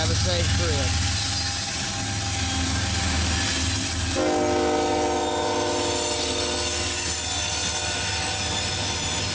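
Diesel freight locomotives passing close by with a steady engine rumble and rolling car noise, the lead unit's air horn blowing for the crossing. The horn chord wavers and drops off just after the start, and a steady horn chord sounds again from about halfway in.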